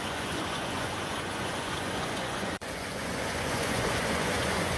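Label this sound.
river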